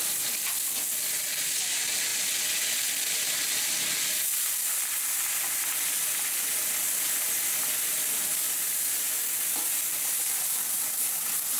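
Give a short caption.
Greens stir-frying in hot oil in a carbon-steel wok over a high gas flame: a steady loud sizzle, with the metal ladle scraping and clacking against the wok as it tosses them.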